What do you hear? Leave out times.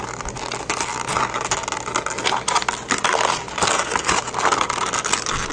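Clear plastic blister packaging crinkling and crackling as it is handled, with irregular small clicks and snaps.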